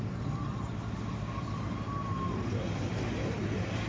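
Pickup truck engines running in a steady low rumble as an old full-size pickup tows a mud-stuck Toyota pickup out on a strap.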